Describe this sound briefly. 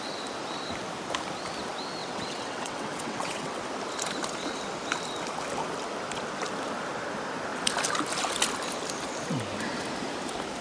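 Shallow river running over a gravel bed, a steady rush of water.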